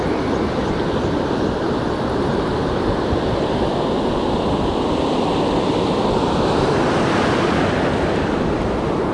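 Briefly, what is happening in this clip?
Surf breaking and washing up the beach, a steady rushing hiss with wind buffeting the microphone.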